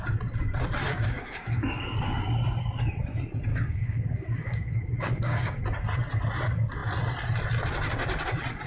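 Paintbrush strokes scratching over an oil-painted canvas, irregular and uneven, over a steady low hum.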